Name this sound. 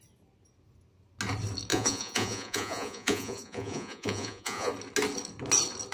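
peanuts in pan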